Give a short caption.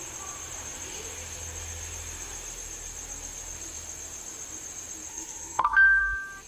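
A steady high-pitched insect-like chirring.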